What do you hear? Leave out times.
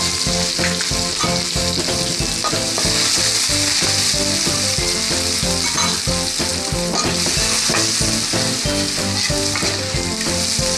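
Stir-frying in a wok: pork belly and chili–shrimp paste sizzling loudly in hot fat while a spatula tosses them, with sharp scraping clicks of the spatula against the wok.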